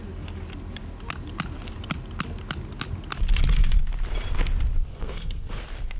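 A string of sharp clicks and taps, about two or three a second, with a heavy low buffeting rumble from about three seconds in, typical of strong wind on the microphone.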